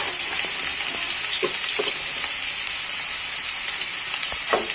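Cumin seeds, green chillies and grated ginger frying in hot oil in a kadhai: a steady sizzling hiss with scattered small crackles.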